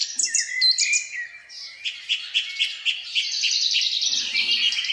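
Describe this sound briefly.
Alexandrine parakeet chattering and chirping close by: rapid, high-pitched strings of notes in long bouts with short pauses between them.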